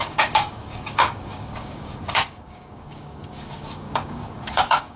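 Small plastic clicks and snaps from a wireless mouse being handled as its battery cover is fitted back on. About half a dozen short, sharp clicks come spaced out, two close together near the end, with quiet handling noise between.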